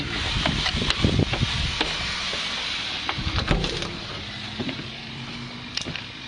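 Footsteps on concrete entry steps and a front door being handled and opened, with a run of small knocks and clicks and a heavy thump about three and a half seconds in; after that the sound is quieter and steadier.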